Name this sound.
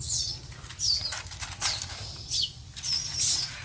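rustling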